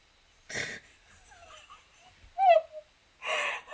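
A person's breathy gasps: one about a second in and a louder one near the end, with a short falling vocal sound between them.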